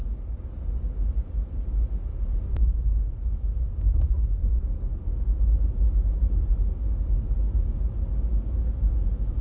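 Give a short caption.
Steady low rumble of a car on the road, heard from inside the cabin through a dash cam: road and engine noise.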